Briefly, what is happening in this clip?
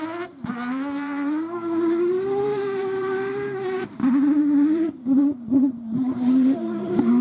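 Rally car engine revving hard on a loose stage, its pitch climbing and dropping again and again with short breaks as the driver lifts and changes gear.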